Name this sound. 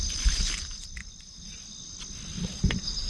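insects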